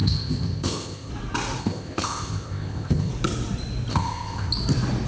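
Pickleball paddles hitting a plastic ball in a quick volley exchange: about eight sharp pops, roughly one every two-thirds of a second, over a steady low hum.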